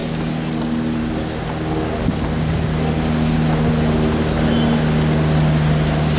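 A steady low hum of court ambience on the broadcast sound, with two sharp knocks about four and a half seconds apart.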